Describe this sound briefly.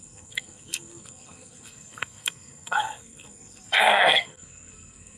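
Sporadic eating sounds from picking and eating cooked snails: small sharp clicks of shell and stick, and short mouth noises.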